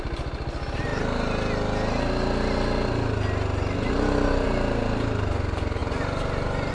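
BMW G 310 GS single-cylinder motorcycle engine idling, then revving as the bike pulls away from a stop, its pitch rising, dipping briefly about three and a half seconds in, and rising again as it accelerates.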